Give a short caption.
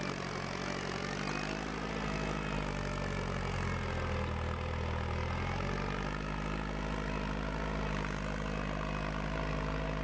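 Farm tractor engine running steadily under load as it pulls a three-disc plow through sod.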